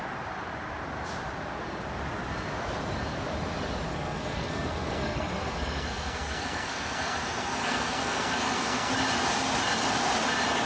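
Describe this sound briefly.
NJ Transit PL42AC diesel locomotive approaching and passing close by.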